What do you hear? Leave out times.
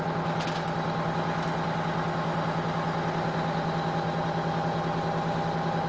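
Fire engine's engine running steadily at constant speed: a low hum with a steady whine above it.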